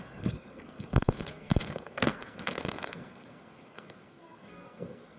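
A burst of sharp knocks, clicks and scrapes, a rapid clatter for about three and a half seconds, then dying away to faint scattered ticks and rustling.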